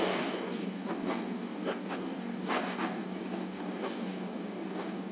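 Pen scratching across a lined notebook page in a series of short, quick strokes, drawing underlines and border lines around a heading.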